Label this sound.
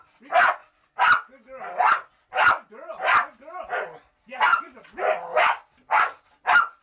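dog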